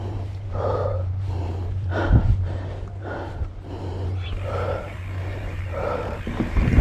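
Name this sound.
breathing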